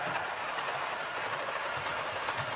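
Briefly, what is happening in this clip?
Model Class 411 4-CEP electric multiple unit running on the layout's track with a steady running noise.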